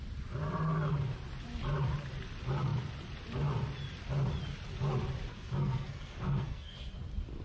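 A big cat roaring: one longer call, then a run of about seven shorter grunting calls spaced evenly under a second apart.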